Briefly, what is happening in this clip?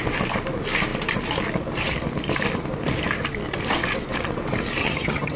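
A hand squishing and kneading raw chicken pieces in an oily, spiced onion marinade in a steel bowl.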